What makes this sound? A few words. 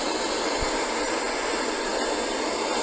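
FM radio static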